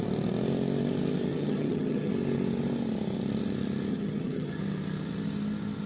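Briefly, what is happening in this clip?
A small petrol engine running steadily, its pitch drifting slightly up and down.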